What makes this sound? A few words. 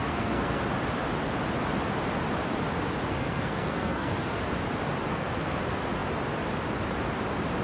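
waterfall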